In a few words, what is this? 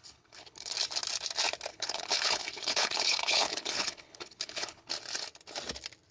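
card pack wrapper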